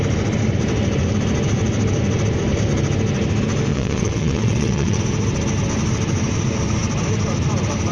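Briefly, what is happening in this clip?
Combine harvester running steadily while harvesting maize, heard from inside the cab: a constant, unchanging drone of engine and threshing machinery.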